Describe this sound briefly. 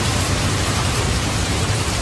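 Heavy downpour of rain falling steadily, with thunder.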